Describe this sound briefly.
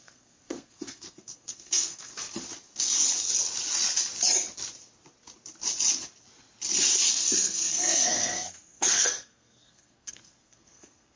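Wrapping paper being torn and crumpled off a present, in several rustling bursts.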